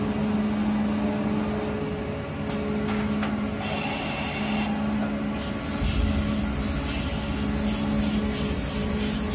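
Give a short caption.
Amada ACIES 2515 punch/laser combination machine running.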